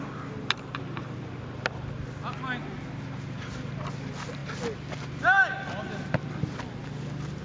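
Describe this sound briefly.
Outdoor soccer match sound: distant voices calling on the field.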